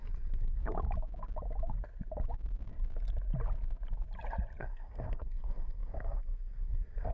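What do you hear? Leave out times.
Muffled underwater sound recorded by a GoPro submerged in a lake.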